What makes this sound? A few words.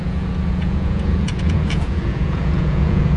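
car engine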